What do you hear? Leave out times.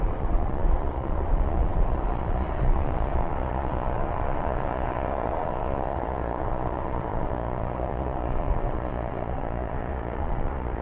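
Twin CFM56-7B24 turbofan engines of a Boeing 737-700 running at taxi power: a steady jet rumble with a whine on top.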